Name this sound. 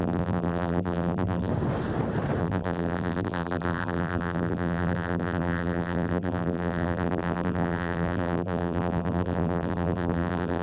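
wind noise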